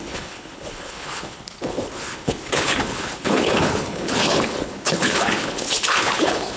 Differdange, Luxembourg - Muddy mine
Walking in a very muddy underground mine. There's a pellicle of calcite, my feetsteps breaks it.